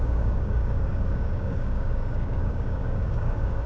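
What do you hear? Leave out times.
Volvo semi truck driving at a steady pace: a constant low engine drone with road rumble, even throughout with no gear changes or sudden events.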